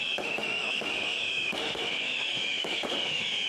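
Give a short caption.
A fireworks battery firing a rapid, unbroken stream of whistling shots: many shrill whistles overlap, each falling in pitch, with sharp bangs throughout.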